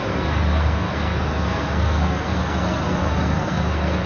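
A motor running with a steady low hum that swells and eases about once a second, with a faint high whine above it.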